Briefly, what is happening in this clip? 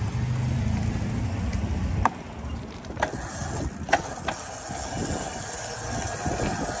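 Razor electric scooter with a small brushed DC motor setting off and riding over rough asphalt.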